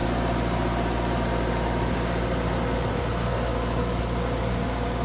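Weed-harvester boat's engine running steadily under load, with the churning of its propeller wash.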